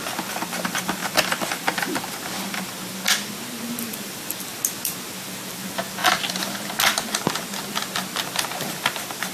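Small scattered clicks and taps of a screwdriver and screws against a laptop's plastic back panel as the panel screws are driven in, with sharper clicks about three seconds in and again about seven seconds in.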